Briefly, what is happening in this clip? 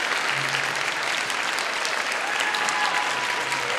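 Audience applauding steadily.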